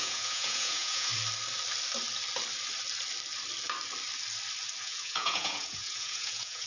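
Garlic, onion, chili and bell pepper sizzling in hot oil in a metal wok. A metal spatula scrapes and knocks against the pan a few times as they are stirred.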